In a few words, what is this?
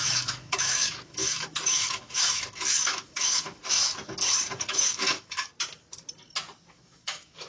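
ratchet wrench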